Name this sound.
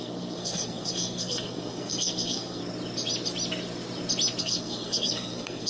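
birds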